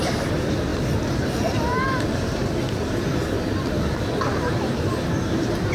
CS, Plein, Den Haag, Nederland - William of Oranges pedestal
William Of Orange's Pedestal (Plein, The Hague, June 4th 2016) - Recorded while sitting on the ledge of the pedestal of William Of Orange's statue on the Plein, The Hague. Binaural recording (Zoom H2 with Sound Professionals SP-TFB-2 binaural microphones).
Zuid-Holland, Nederland, 4 June 2017